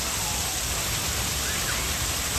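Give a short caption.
Steady rush of churning water from a river rapids ride's channel, with a low, uneven rumble underneath.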